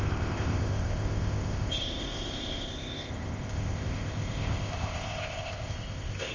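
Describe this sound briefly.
Truck engine running steadily while driving, heard from inside the cab, with road noise.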